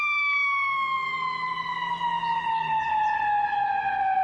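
Ambulance siren wailing as the ambulance passes, its tone falling slowly and steadily in pitch.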